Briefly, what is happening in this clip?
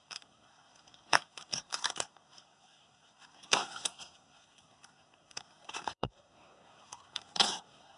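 Green husks being torn and peeled off an ear of fresh sweet corn by hand, with the silk pulled away.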